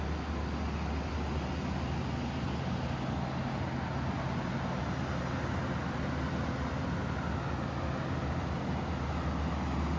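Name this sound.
air compressor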